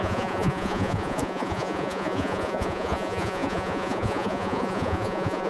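Steady wash of shallow seawater sloshing and lapping, with a couple of dull low thumps about half a second in.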